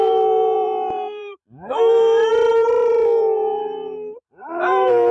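A man and a dog howling together, the dog joining in with the man's howl. There are long, steady howls with short breaks between them: one ends about one and a half seconds in, a second is held for about two and a half seconds, and a third starts near the end.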